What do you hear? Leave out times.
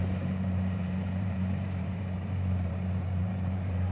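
Kubota DC-70 rice combine harvester's diesel engine running steadily with a deep hum while cutting and threshing rice, growing louder as the machine draws nearer.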